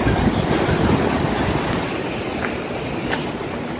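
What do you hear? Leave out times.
Wind buffeting the microphone over the rush of breaking surf, a steady noisy rumble.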